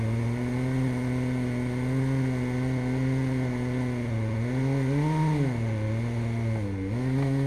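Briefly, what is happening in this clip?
Two-stroke chainsaw running at high revs while cutting through a tree trunk, its engine pitch dipping and rising as the chain bites into the wood.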